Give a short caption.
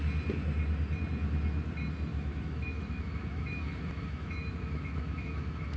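Two CSX EMD diesel locomotives, an SD40-2 leading an SD70MAC, with their engines running as the train approaches slowly: a steady low rumble. Above it a high tone keeps coming and going.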